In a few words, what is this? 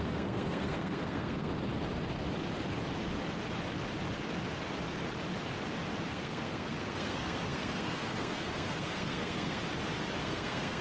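rushing noise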